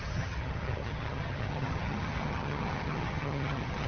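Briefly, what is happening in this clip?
Steady low rumble of wind on the microphone.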